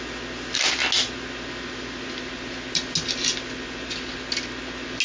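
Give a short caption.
Sharp clicks and knocks from a bow and arrow being handled.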